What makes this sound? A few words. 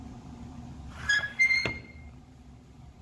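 click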